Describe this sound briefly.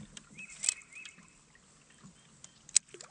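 Water rushing and splashing against the hull of a moving fishing kayak, with scattered knocks and rattles of gear.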